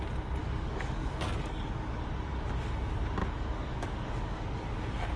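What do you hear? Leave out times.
Steady low rumble of an idling truck engine.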